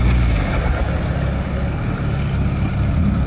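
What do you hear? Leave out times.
Mahindra Thar off-road SUV's engine running with a steady low drone as the Thar works up a slippery off-road climb.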